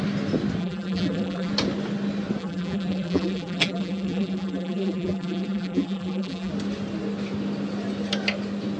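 A steel ladle clinks now and then against a steel serving bowl and pot as curry is ladled out, about half a dozen short clinks, over a steady low hum.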